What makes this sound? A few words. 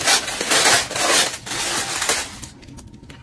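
tissue paper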